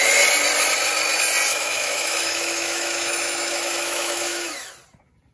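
DeWalt electric miter saw switched on and cutting a thin wooden strip: the motor's whine rises as the blade spins up, holds steady, then dies away about four and a half seconds in.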